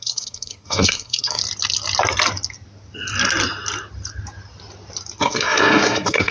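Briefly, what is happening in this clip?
Water dripping and spraying from a water pipe as a brass tap is worked onto it with pliers and a wrench, with scattered metallic clicks and scrapes from the tools.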